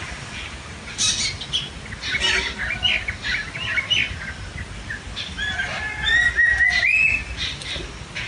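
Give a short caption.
Asian koel and other birds calling in trees: scattered chirps and trills.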